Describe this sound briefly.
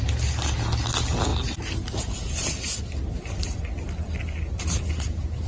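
Nitrile gloves rustling and crinkling as small die-cast car parts are handled on a cutting mat, with scattered light clicks and taps.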